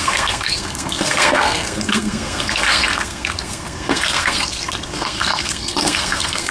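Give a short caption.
Raw fish pieces being mixed by hand with a thick wet turmeric and spice paste in a steel bowl: irregular wet squishing with small clicks and scrapes against the metal.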